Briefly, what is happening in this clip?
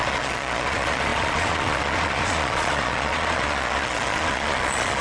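Semi truck's diesel engine running at low speed as the truck rolls slowly closer, a steady low engine note that grows gradually louder.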